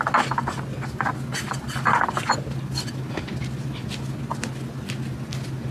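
Hands working a ball of bread dough, giving a few short rubbing and patting sounds in the first half and then only an odd light tap. A steady low hum runs underneath.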